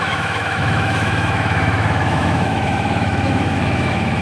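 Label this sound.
boat engine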